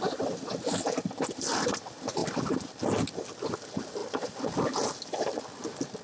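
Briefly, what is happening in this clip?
Straw bedding rustling and crackling in irregular snaps as a mother American Hairless Terrier and her two-week-old puppies shift about in the nest.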